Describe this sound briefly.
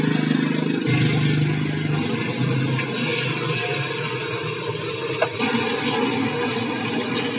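Hot oil sizzling steadily in a wok as an egg fries and rice is stirred in.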